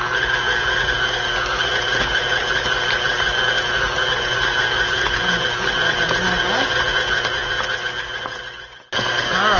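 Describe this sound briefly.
KitchenAid Classic tilt-head stand mixer running steadily, its electric motor giving a constant hum with a high whine as the beater works thick cream cheese cheesecake batter.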